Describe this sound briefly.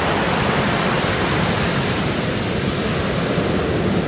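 Steady wash of ocean surf breaking and running up a sandy beach, an even hiss without pauses.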